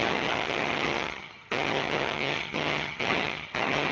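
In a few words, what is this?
firecracker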